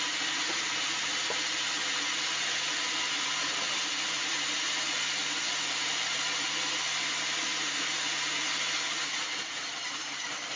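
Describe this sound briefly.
Band sawmill running, its band blade cutting lengthwise through a black acacia log: a steady hum from the drive with a loud, even rush of cutting.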